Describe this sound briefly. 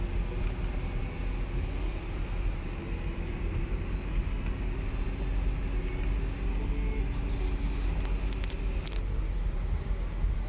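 Off-road vehicle engine running as it drives slowly along a dirt trail, a steady low drone with scattered knocks and rattles from bumps.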